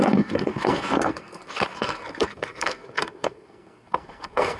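Handling noise from small metal parts and cardboard boxes: a dense rattle and rustle for about the first second, then scattered sharp clicks and knocks.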